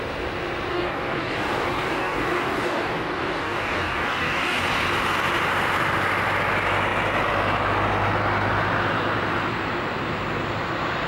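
Boeing 787's turbofan engines running at taxi power: a steady rushing hum with a low drone underneath. It swells to a peak about halfway through, then eases again as the jet taxis past.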